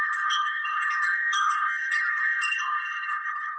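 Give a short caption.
Wind chimes tinkling.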